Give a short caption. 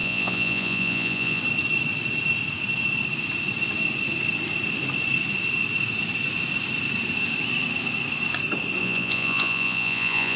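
Insects droning in the trees: one unbroken high whine with overtones over a low outdoor rumble. A couple of sharp clicks break in.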